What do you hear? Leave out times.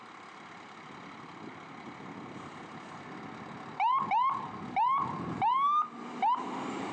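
Fire engine leaving the station on an emergency call: a loud rushing noise swells and fades several times.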